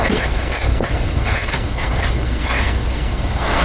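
Felt-tip marker writing on a paper flip chart pad: a series of short, faint scratchy strokes.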